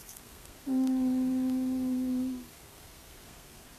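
A woman humming a single steady note with closed lips for about a second and a half, starting about a second in.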